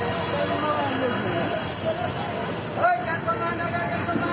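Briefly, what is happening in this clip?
Busy street sound: people talking over a steady din of traffic and engines.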